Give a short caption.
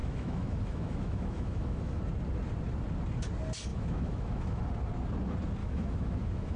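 Steady loud running noise inside the cab of a ChS200 electric locomotive at high speed.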